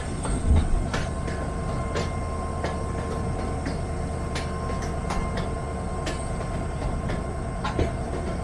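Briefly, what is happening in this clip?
Passenger train running on the ghat line, heard from the coach: a steady rumble with irregular clicks of the wheels over rail joints and a thin steady wheel squeal.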